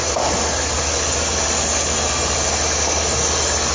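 Steady high hiss of compressed air in the denester's pneumatic supply, over a low steady hum, with one short sharp click about a third of a second in.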